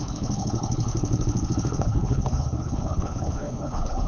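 Small motorcycle engine running steadily with a rapid, even pulse, under indistinct street chatter.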